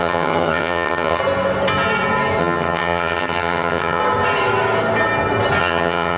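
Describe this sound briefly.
Church bells pealing for a religious procession: several bells struck over and over, their tones ringing on and overlapping at a steady level.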